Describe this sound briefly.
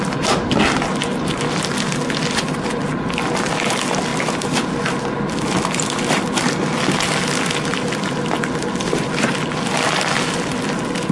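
Crunchy foam-bead slime (clear and yellow slime packed with small polystyrene balls) being stretched, pulled apart and squeezed by hand, giving a steady stream of crackles and small pops.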